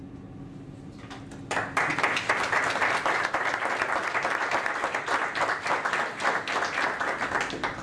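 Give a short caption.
Audience applauding.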